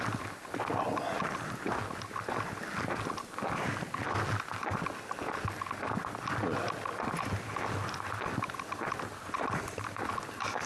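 Footsteps on a frozen gravel track: a run of short, irregular steps.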